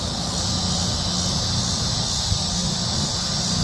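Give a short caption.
Steady high-pitched chorus of chirring insects.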